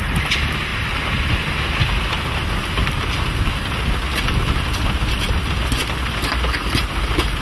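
PD1 narrow-gauge draisine running in the distance as it moves away along the track: a low, steady engine rumble under a steady hiss, with a few faint clicks.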